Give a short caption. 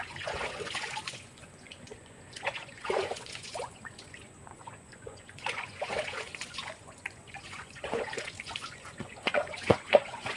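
Hands scooping and splashing water in a small rock-lined well, in irregular splashes with water trickling back between them.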